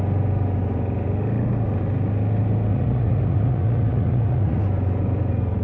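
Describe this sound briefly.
Snowmobile engine running, its pitch rising and falling repeatedly with the throttle.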